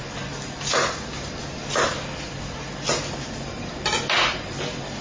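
Kitchen knife coarsely chopping celery and leek on a plastic cutting board: four separate cuts about a second apart, the last the loudest.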